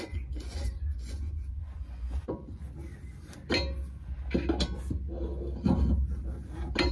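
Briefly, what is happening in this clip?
Adjustable wrench tightening a threaded brass fitting into a steel air-suspension reservoir tank: metal clinks and scrapes as the wrench is fitted and turned.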